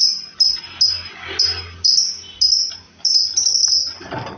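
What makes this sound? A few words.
lovebird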